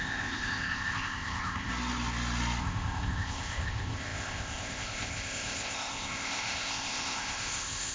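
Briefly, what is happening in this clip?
Heavy diesel dump trucks, one a Hino, running loudly under load as they climb past at low speed.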